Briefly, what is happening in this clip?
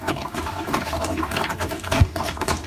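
Water pouring from a condenser tumble dryer's plastic water tank into a stainless steel sink, splashing onto the steel and running toward the drain.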